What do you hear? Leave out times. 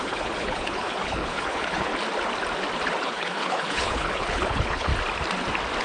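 Shallow brook running, a steady rush of flowing water.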